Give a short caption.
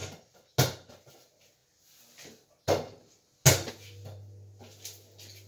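Mini basketball thrown at a small hoop.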